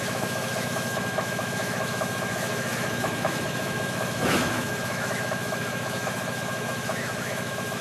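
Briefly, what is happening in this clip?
A steady mechanical hum, like an engine or machine idling.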